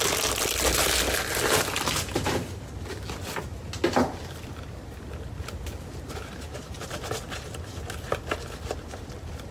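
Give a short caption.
Plastic wrapping being crinkled and torn off.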